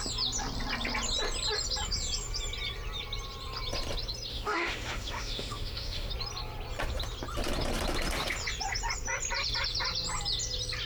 My Home Place, Rifle Range Road + Avon Rd, Kidderminster, Worcestershire, UK - Worcestershire Morning
Recorded in my back garden in Malvern but dedicated to this spot. This was outside the prefab I lived in as a child and where I played in the road with my pals. 70 years ago and hardly any cars meant ball games could be enjoyed and siting on the kerb with feet in the gutter was a pleasure. Once I rode down Rifle Range Road on my bike turned right into Avon Road hit the kerb and sailed clean across the footpath into our garden fence which bounced me safely to a stop.